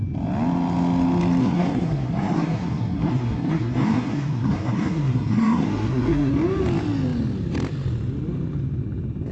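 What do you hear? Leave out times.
A group of motorcycles and dirt bikes running together, several engines idling and revving at once so that their notes rise and fall over each other.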